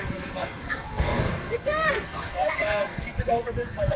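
Onlookers' excited voices: several short, high-pitched cries and exclamations that rise and fall, with a brief rush of noise about a second in.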